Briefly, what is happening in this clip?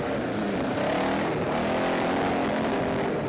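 Off-road dirt bike engine running hard on a trail ride, its pitch rising and falling again and again as the throttle is opened and rolled off. Recorded very loud and close.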